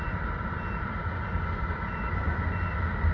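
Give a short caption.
1/14-scale Tamiya RC truck backing up.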